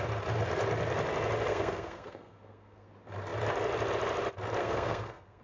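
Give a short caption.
Domestic electric sewing machine stitching in stop-start runs.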